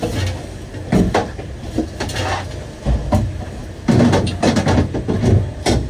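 Rummaging in an under-counter storage cupboard: a scattered series of knocks and clatters as items are moved about, with a busier spell of handling about three and a half to four and a half seconds in.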